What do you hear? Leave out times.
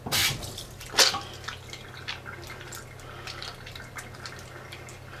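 Wet hands rubbing a bar of soap and working up a lather over a sink: soft, irregular squishing and dripping water.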